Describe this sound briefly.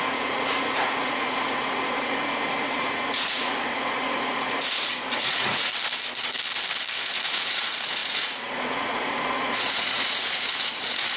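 Stick-welding arc from a cheap 115 V flux-core welder's AC output, set to maximum and run through a spliced-on stick electrode holder, crackling and sizzling. It comes in several runs.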